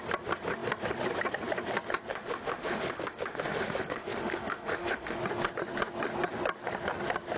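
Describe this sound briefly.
Paint being stirred briskly with a thin stick in a small container.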